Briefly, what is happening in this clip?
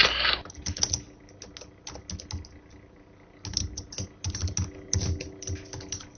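Typing on a computer keyboard.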